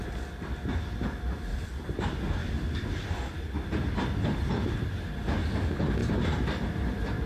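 Hankyu electric train running, heard from inside the car: a steady low rumble from the running gear, with irregular clicks and knocks of the wheels passing over rail joints.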